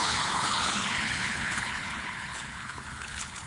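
A passing road vehicle's noise, a broad hiss over a low rumble, fading steadily away.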